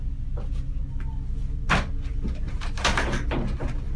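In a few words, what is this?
door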